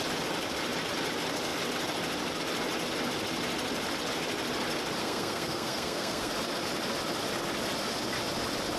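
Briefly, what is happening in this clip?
Allis-Chalmers Gleaner M2 combine running as it harvests soybeans: a steady, dense noise of engine and threshing machinery.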